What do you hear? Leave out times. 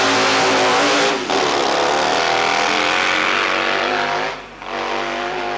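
Racing sprint motorcycle engine running loud and revving, its pitch rising and falling over and over.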